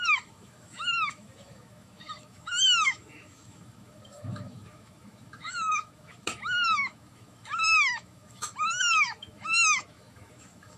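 Newborn kitten mewing: about ten short, high mews, each rising and falling in pitch, with a pause of a couple of seconds in the middle. A single sharp click comes a little past halfway.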